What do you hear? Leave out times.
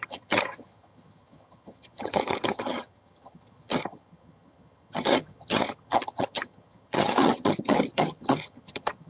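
Irregular scrapes, rubs and clicks of hands handling a black display rack of silver chains with the camera held against it.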